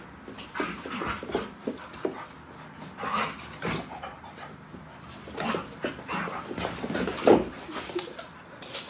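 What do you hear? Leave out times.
Two Weimaraners play-wrestling, making irregular short whines, huffs and scuffling noises.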